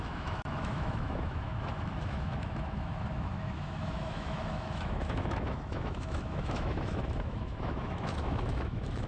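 Wind rushing and buffeting over a bicycle-mounted camera's microphone as the bike moves, a loud, steady roar of noise with a brief dropout about half a second in.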